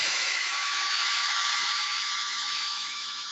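Upright carpet extractor's vacuum motor running steadily as the machine is pushed across a soiled rug: a rushing hiss with a thin steady whine in it, easing off slightly toward the end.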